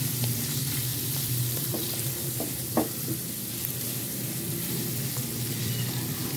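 Vegetables and flour sizzling in oil in a non-stick frying pan as a silicone spatula stirs them, with a few light scrapes and taps of the spatula about one and a half to two and a half seconds in: the flour being fried with the vegetables to cook out its raw taste for a white sauce. A steady low hum runs underneath.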